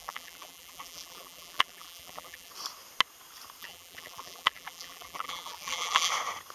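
Footsteps crunching and swishing through dry crop stubble, with three sharp clicks spaced about a second and a half apart and a louder rustle near the end.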